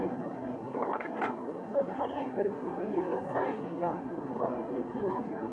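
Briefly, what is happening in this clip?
Restaurant chatter: several voices talking at once, none standing out.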